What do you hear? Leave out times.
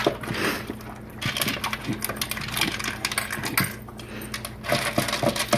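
Two dogs eating dry kibble from plastic slow-feeder bowls: a fast, continuous clatter of kibble rattling against the bowls' ridges and crunching, with a few short pauses.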